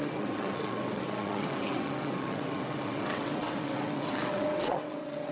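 Steady drone of a track-renewal machine for replacing railroad ties, its engine and machinery running at constant speed, with a few sharp knocks scattered through it.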